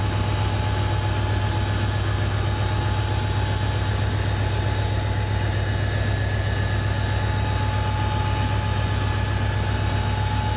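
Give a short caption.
Twin WDG4 diesel-electric locomotives accelerating under load, their turbocharged two-stroke V16 engines giving a steady low drone under a high-pitched turbocharger whine, the jet-engine sound of these locos.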